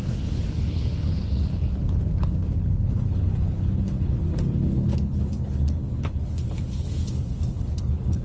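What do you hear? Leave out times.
Steady low rumble of engine and road noise inside the cabin of a moving car, with brief faint hisses now and then.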